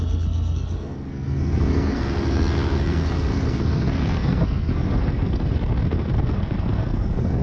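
Small helicopter's engine and rotor running, heard through an open doorway as a loud, steady drone mixed with rushing air. The sound changes abruptly about a second in and then holds steady.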